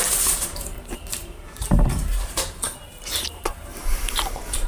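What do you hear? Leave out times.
A person eating rice and fried rohu fish by hand, close to the microphone: irregular chewing and lip-smacking clicks, with fingers working the rice on the plate.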